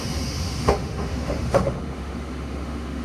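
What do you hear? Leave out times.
Pneumatic doors of a diesel railcar opening: a hiss of released air.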